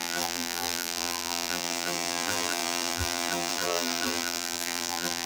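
Small motor of a miniature belt-driven crushing machine running steadily, a whir with rapid regular clicking, while juice pours from its spout into a cup.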